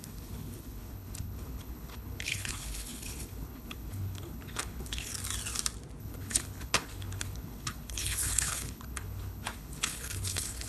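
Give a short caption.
Dried masking fluid being rubbed up and peeled off watercolour paper by fingertips: soft, irregular tearing and crinkling rasps with occasional small sharp clicks.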